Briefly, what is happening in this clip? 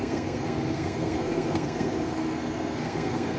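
A motorodillo, a handmade rail trolley driven by a motorcycle engine, running steadily along the track, its engine sounding over the rumble of its rollers on the rails.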